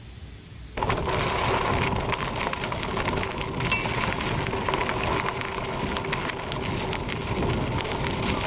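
Mountain bike ridden along a dirt-and-gravel trail, heard from a camera on the handlebars: wind buffeting the microphone over tyres crunching on the trail surface and the bike rattling with many small clicks. It comes in suddenly about a second in, after faint background.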